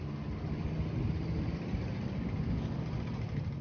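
A steady low mechanical rumble, engine-like, holding level throughout.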